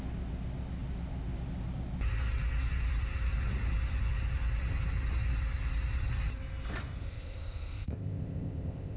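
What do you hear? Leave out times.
Low rumble of the Blue Pearl car ferry's machinery.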